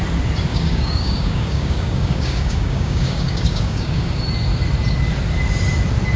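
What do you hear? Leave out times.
Outdoor ambience: a steady low rumble with a few short, high bird chirps and whistles scattered through it.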